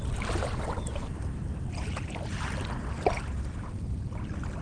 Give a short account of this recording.
Recording of the sea at the very end of the Pointe d'Arçay, a sandy jetty. At the backyard, the fishing vessels drone.